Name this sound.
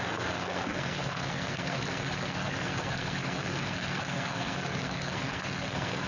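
running water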